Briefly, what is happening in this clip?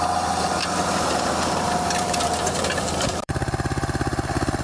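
Farm tractor diesel engine running steadily under load while tilling.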